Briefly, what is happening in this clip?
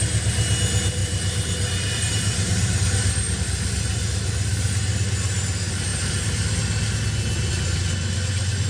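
Three GE diesel-electric freight locomotives, two C40-8W Dash 8s and an ES44AC, working past under power with a steady deep engine rumble. This gives way to the rolling rumble of loaded centerbeam lumber cars.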